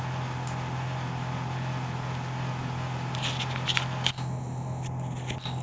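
A steady low hum, with a cluster of short clicks and rustles from about three and a half to four and a half seconds in, and two more near the end.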